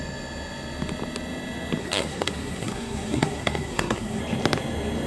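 A low steady drone with scattered sharp clicks and creaks at irregular intervals, slowly growing louder.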